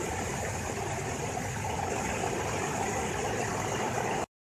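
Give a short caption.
Water pouring over a low concrete dam spillway and churning white below it.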